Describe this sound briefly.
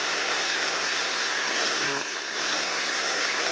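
Ryobi 18V cordless jigsaw running steadily as its reciprocating blade saws through a timber plank.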